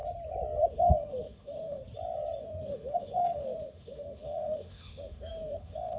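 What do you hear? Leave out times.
Spotted doves (terkukur) cooing over and over in low, rolling phrases that barely pause.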